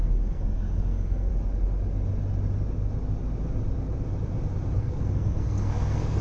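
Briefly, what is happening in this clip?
Inside a moving truck cab: the diesel engine's steady low drone under road noise, with the cab rattling and clattering as it goes.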